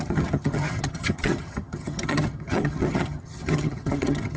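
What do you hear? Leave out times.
Corrugated plastic RV sewer hose being squashed and stuffed into a plastic storage tote: irregular rustling, scraping and knocking of the hose against the tote.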